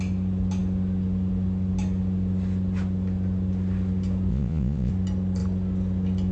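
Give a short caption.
Hammer striking a spanner on the gearbox housing bolts of a Tata 950 truck gearbox, tightening them.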